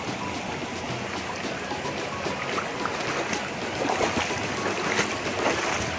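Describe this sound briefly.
Mountain stream running over rocks: a steady rushing of water, with a few small clicks scattered through it.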